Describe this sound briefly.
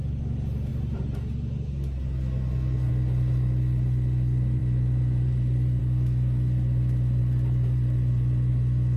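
Diesel engine of a JR Meisho Line KiHa 11 railcar running with a steady low drone.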